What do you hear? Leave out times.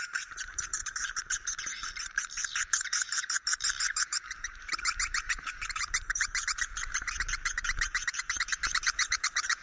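Swiftlet roosting lure call (suara inap), the recorded call played in swiftlet houses to draw edible-nest swiftlets in to roost.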